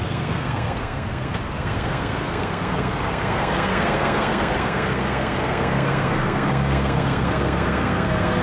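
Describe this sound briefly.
Road traffic.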